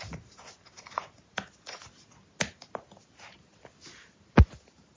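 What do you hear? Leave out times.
Silicone pop-it fidget toy having its bubbles pressed in by fingers one after another.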